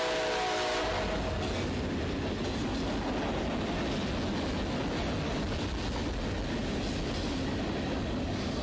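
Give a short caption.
CSX diesel freight train passing close by.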